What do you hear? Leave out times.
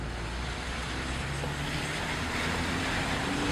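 Car engine and tyre noise heard from inside the cabin while driving a narrow lane.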